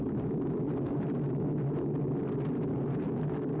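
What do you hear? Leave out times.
Loud, steady wind rumble buffeting the microphone of a handlebar-mounted camera on a moving bicycle.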